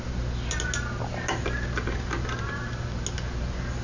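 A few faint, scattered clicks of a computer mouse over a low steady hum.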